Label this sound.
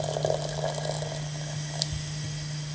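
pouring water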